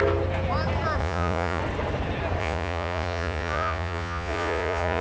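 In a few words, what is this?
horn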